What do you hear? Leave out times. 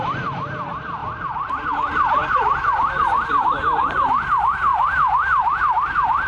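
Ambulance siren in a fast yelp.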